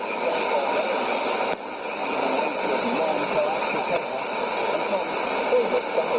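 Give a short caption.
Shortwave AM broadcast on 6160 kHz played through a Sony ICF-2001D receiver's speaker: weak, hard-to-follow speech buried in steady hiss and static, with a couple of brief dips in strength.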